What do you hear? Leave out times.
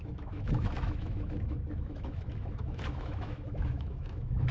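Steady low rumble of wind on the microphone and water around a small outrigger fishing boat at sea, broken by several short, sharp noises.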